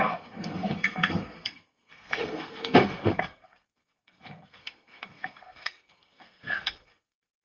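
Kitchen knife cutting through set ube gulaman in a glass baking dish, the blade clicking and scraping against the glass bottom in irregular runs. The runs stop about six and a half seconds in.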